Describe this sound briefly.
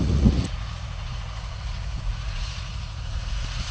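Wind buffeting the microphone for the first moment.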